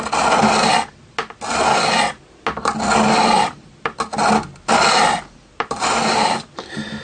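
Steel blade of bonsai scissors drawn under pressure across an oiled sharpening stone: about six scraping strokes, roughly one a second, honing the bevelled cutting edge.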